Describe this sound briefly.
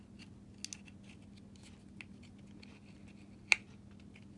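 Small plastic clicks and snaps of a car key fob's shell being handled and pried apart by hand.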